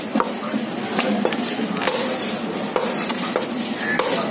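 Heavy knife chopping fish on a wooden log chopping block: about seven sharp knocks of the blade into the wood, unevenly spaced.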